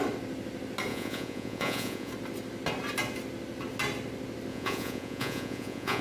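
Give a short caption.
Steel ladle clinking and scraping against a bowl and a metal kadhai as masala is scraped in and boiling fish curry is stirred.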